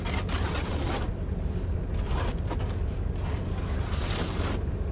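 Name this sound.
snow shovel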